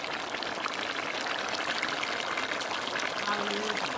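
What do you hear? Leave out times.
Fish and cucumber curry boiling in a large metal cooking pot: a steady bubbling.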